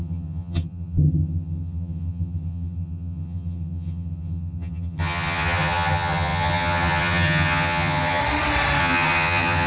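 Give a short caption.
Scissors snip and click as a sanding disc is trimmed on the pad, with a couple of sharper knocks of handling.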